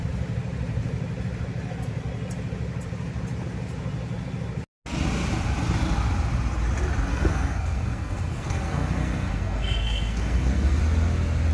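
A motor vehicle engine idling at close range, a steady low rumble. About four and a half seconds in, the sound cuts out for an instant, and then louder street traffic noise follows, with engines running.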